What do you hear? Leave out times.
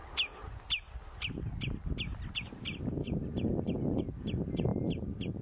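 Common redshank giving its alarm call.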